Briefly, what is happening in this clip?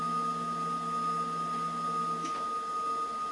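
Canon imageCLASS D320 photocopier running after a few clicks: a steady mechanical hum with a thin high whine.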